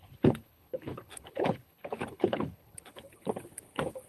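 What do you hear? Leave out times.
Water slapping and sloshing against a small boat's hull in irregular bursts, with occasional knocks.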